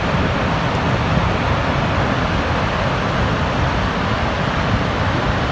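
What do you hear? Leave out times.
Deep, steady rush of water going over Niagara Falls.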